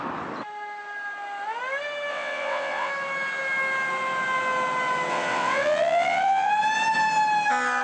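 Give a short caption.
A fire truck siren wailing: a steady, slowly falling tone first.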